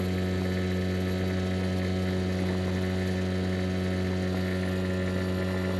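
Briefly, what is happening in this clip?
Mercury 5 hp outboard motor on an inflatable boat running steadily at speed, a constant even drone that holds its pitch throughout.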